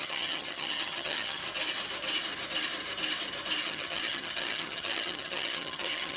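On-car brake lathe turning a brake rotor on the car's hub, its cutting tips scraping across the rotor faces: a steady rasping that swells about twice a second.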